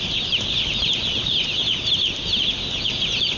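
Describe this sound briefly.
A large flock of young chicks peeping all at once: a dense, steady chorus of overlapping high-pitched cheeps.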